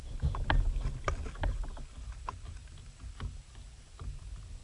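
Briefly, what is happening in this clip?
Irregular clicks, knocks and low thumps of fishing gear being handled against a plastic Pelican Bass Raider fishing kayak.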